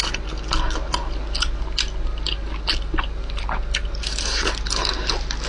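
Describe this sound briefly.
Close-miked biting and chewing of pan-fried lamb-intestine sausage stuffed with meat: many short, sharp mouth clicks one after another.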